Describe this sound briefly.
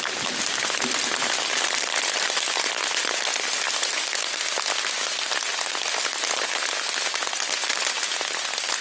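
Heavy rain falling on a tarp overhead, heard from underneath: a steady, dense hiss of drop hits.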